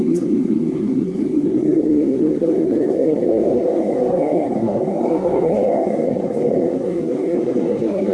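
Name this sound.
sound effect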